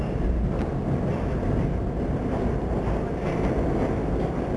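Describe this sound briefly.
New York City subway N train running.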